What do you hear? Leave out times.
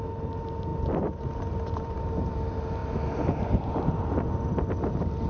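Strong gale wind blasting across the microphone in a constant rumble, with a steady whistling tone held under it.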